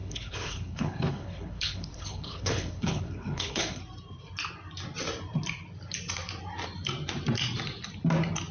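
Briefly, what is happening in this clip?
Close-up eating sounds from a person eating curry and rice by hand: wet chewing, lip smacks and clicks, with fingers working food on the plate.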